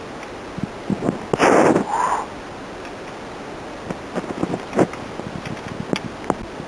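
Hikers' footsteps and scuffs on a rocky mountain path, with a few sharp clicks of boots or a trekking pole on stone. A short breathy rush about one and a half seconds in.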